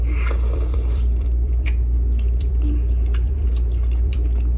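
Close-miked eating of a cooked mussel: a brief noisy bite near the start, then wet clicks and smacks of chewing with the mouth closed. A steady low hum runs underneath.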